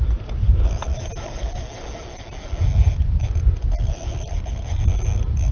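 Fishing reel's drag ratcheting in a high, continuous buzz as a fish runs off with the bait and pulls out line. The buzz starts about a second in and breaks off briefly a few times, over a low rumble.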